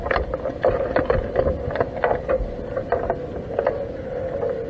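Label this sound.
underwater clicks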